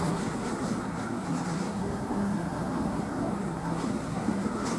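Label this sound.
paintbrush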